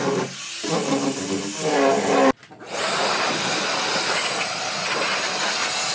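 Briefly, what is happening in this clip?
Small handheld rotary sander with a round sanding pad running across pallet-wood planks, its motor whining over the rub of the pad.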